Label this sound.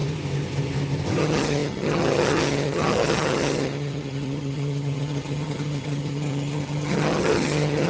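car engine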